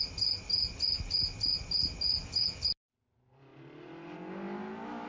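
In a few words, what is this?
car engine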